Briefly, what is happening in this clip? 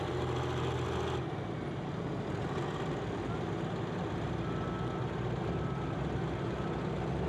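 Turbocharged diesel engine of an International 5488 pulling tractor running steadily.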